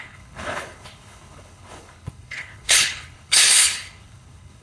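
Handgun handled during a home reloading drill: a few light clicks, then two much louder sharp clacks less than a second apart about three seconds in, ringing briefly in the room.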